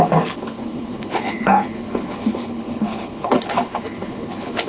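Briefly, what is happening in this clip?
Cast aluminium oil pan of a Honda K20 engine being worked loose and lifted off the block by hand. Several sharp metal knocks and clinks, with a few faint squeaks as the pan separates.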